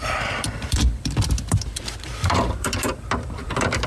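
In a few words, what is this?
ratchet wrench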